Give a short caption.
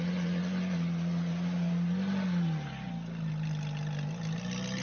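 A Ferrari 458 Italia's V8 idling steadily.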